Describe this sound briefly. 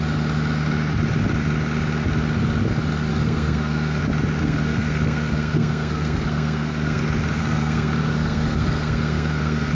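A steady, unchanging machine hum.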